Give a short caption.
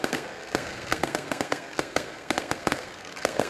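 Aerial fireworks display: a dense, continuous run of sharp bangs and crackling from shells bursting overhead, with no let-up.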